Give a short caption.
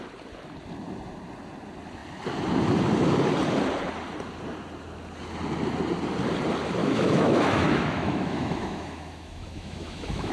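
Sea waves washing.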